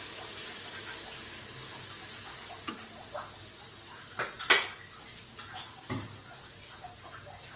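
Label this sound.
frying pan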